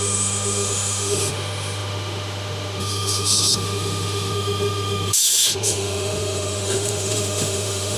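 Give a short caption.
Metal lathe running steadily at about 305 RPM with its gear hum, while a 2 mm parting tool is fed by hand into a spinning alloy-steel bushing blank to cut it off.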